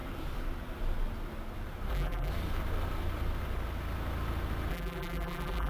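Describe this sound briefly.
Mercedes-Benz O405 N city bus's rear-mounted six-cylinder diesel idling steadily while standing.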